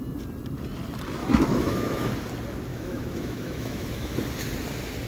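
Surf washing in with wind on the microphone, a louder rush of water about one and a half seconds in. Over it a metal detector's target tone rises and holds briefly at one pitch as the coil passes over a signal.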